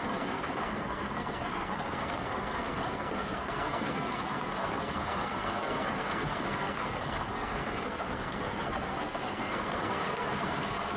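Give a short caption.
A passing emergency vehicle's siren warbles rapidly up and down.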